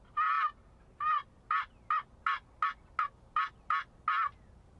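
A series of about ten hen-turkey yelps, loud and close. The first is drawn out and the rest are short and evenly spaced, ending about a second before the end.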